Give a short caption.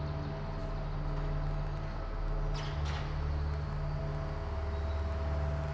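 Dense abstract drone soundscape.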